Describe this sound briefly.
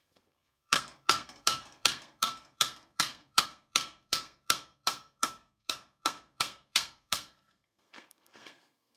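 Rawhide mallet striking a hot steel dish on an anvil: a few spaced blows.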